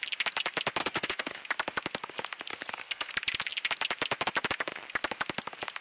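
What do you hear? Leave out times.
Japanese house bat (Pipistrellus abramus) calls.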